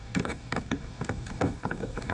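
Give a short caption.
Irregular knocks and taps of a wooden shipping board and its fittings being handled against the hard plastic hull of an Old Town Sportsman 120 PDL kayak during unpacking.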